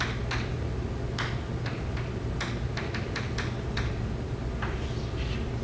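Chalk tapping and scraping on a blackboard as a diagram is drawn: about a dozen sharp ticks at uneven spacing, over a steady low room hum.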